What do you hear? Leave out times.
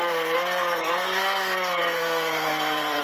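Large two-stroke chainsaw cutting through a thick willow trunk, held at high revs.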